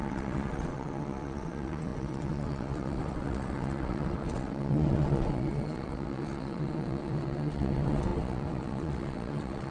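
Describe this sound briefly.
Car driving slowly over a rough, bumpy back road, heard from inside the cabin: a steady low rumble of engine and tyres.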